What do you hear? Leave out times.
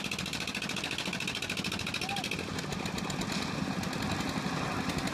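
Small engine of a concrete mixer running steadily while a roof slab is poured.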